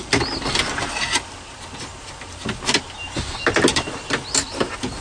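Scattered sharp plastic clicks and rattles from the dash cup-holder tray of an 80-series Toyota Land Cruiser as a screwdriver works its screws loose, with a brief thin squeak a little past halfway.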